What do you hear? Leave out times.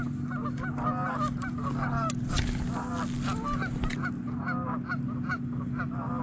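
Geese honking over and over, a flock calling in quick bursts, over a steady low hum.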